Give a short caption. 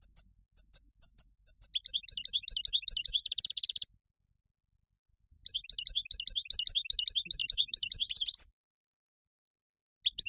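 European goldfinch singing.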